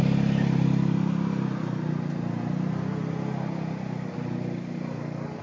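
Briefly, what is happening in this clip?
Small motorbike engine pulling away and fading steadily as the bike rides off into the distance.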